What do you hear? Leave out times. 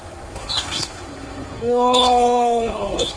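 Small birds chirping in short, scattered calls.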